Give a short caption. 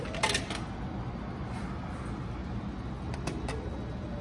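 Coins dropping into the coin slot of a retro ramen and udon vending machine.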